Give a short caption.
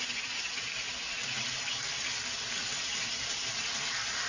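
Chicken breasts frying in oil in a frying pan.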